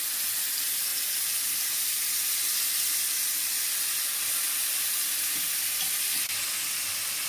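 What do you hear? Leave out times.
A marinated beef tenderloin steak sizzling as it sears in oil on a grill pan.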